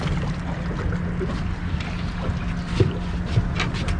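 Steady low rumble of wind and a boat on open water, with a short splash right at the start and another about three and a half seconds in as a hooked sheepshead thrashes at the surface beside the boat.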